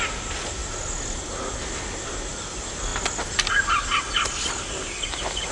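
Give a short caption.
Tropical jungle ambience: a steady high insect drone that swells at intervals, with birds calling.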